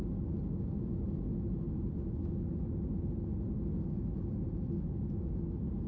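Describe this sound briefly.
Steady, unchanging drone of a Boeing 737-800's CFM56 jet engines and airflow heard inside the passenger cabin, a deep rumble with a faint steady hum in it.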